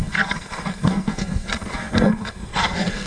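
Handling noise on a hand-held camera's microphone: irregular rubbing, rumbling and short knocks as the camera is carried and gripped.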